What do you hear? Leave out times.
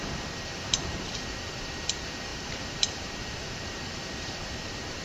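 Computer mouse clicking: about twenty short, faint clicks at irregular spacing, some in quick pairs like double-clicks, over near silence.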